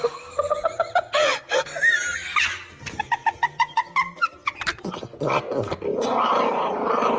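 Dogs vocalizing: a run of short, pitched yelps and whines, several a second, over the first few seconds, then from about five and a half seconds a denser, rougher sound.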